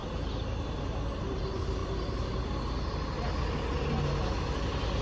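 Heavy diesel vehicle engine running with a steady low rumble.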